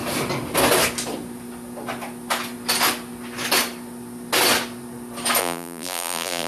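Metal shop hardware being rummaged through and handled: a string of irregular clanks and clicks as clamps and bolts are picked up and set down, over a low steady hum.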